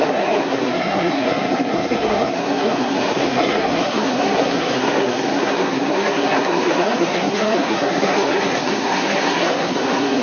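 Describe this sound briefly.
New York City Subway R68 train moving along the platform in an underground station: a steady loud rumble and rattle of wheels on rail.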